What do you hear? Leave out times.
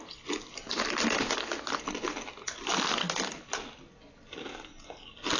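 Doritos tortilla chips being bitten and chewed by two people: irregular crisp crunches, with the foil snack bag crinkling as it is handled.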